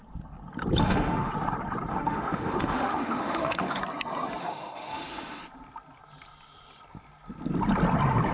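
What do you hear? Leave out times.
Scuba diver breathing through a regulator underwater: four long bursts of exhaled bubbles gurgling past the camera, with quieter stretches between.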